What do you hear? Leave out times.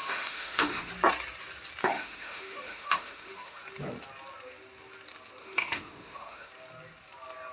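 Sliced aromatics frying in hot oil in a steel kadhai, sizzling while a steel spatula stirs them and scrapes and knocks against the pan several times.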